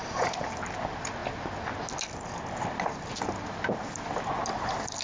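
A person slurping and chewing a mouthful of Chapagetti black-bean-sauce instant noodles, with irregular wet clicks and smacks and a couple of short slurps.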